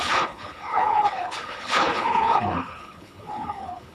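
A cat meowing faintly: three drawn-out meows, each rising and then falling in pitch, about a second apart. Soft breathy rustles come at the start and about two seconds in.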